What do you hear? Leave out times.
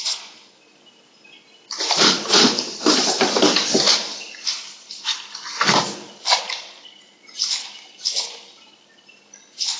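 Computer mouse and keyboard clicking in irregular clusters of quick taps, with short pauses between bursts.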